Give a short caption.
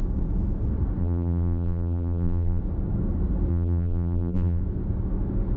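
Steady road and tyre rumble heard inside the cabin of a Nissan X-Trail Hybrid cruising at expressway speed, deep and even, with a few faint ticks.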